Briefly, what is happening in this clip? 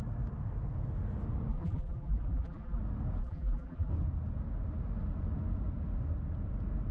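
Steady low road rumble of a car driving at highway speed, heard inside the cabin.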